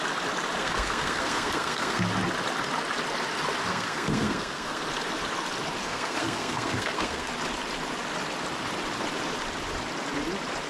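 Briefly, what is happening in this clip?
A river running steadily, an even rush of flowing water, with a few short dull thumps.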